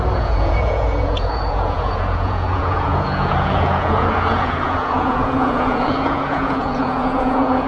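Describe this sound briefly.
A Lectric XP 2.0 e-bike being ridden: steady wind noise on the handlebar-mounted microphone and the tyres rumbling on the path.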